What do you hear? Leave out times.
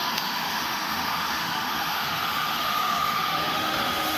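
Rural King RK55 tractor engine running steadily while pulling a Case 3450 round baler through windrows, the tractor and baler drive humming together.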